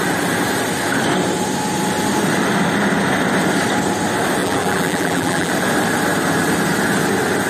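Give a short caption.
Motorised carpet-scrubbing machine running steadily as it is worked over a wet, soapy rug, with water spraying from a hose onto the carpet.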